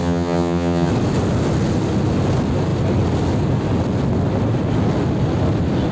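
Loud, steady wind buffeting the microphone on a moving motorcycle, mixed with road noise.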